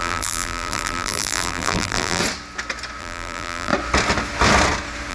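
Steel parts from a Turbo 350 automatic transmission, the clutch drum and its plates, clinking and rattling as they are handled and set down on the bench: a few sharp clinks, then a short metallic clatter about one and a half seconds in and another cluster of clinks and rattles near the end.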